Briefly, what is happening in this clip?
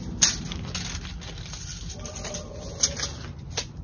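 Handling noises: rustling with a few sharp clicks and knocks as tools and the bow are moved about by hand. It is loudest early on, with scattered single clicks later.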